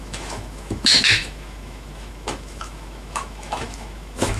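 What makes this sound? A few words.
clicker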